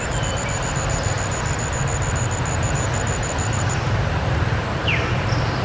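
Forest ambience. A high, rapid, even trill of about seven pulses a second stops about three and a half seconds in, and two short falling chirps from a bird follow near the end, over steady low background noise.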